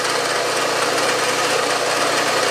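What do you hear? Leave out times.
Milling machine running steadily, its spindle turning a center drill clear of the work between holes: an even mechanical whir with a steady hum.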